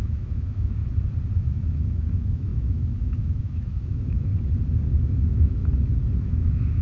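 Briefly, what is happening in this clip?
Wind buffeting an action camera's microphone, a steady low rumble, with faint shallow sea water lapping.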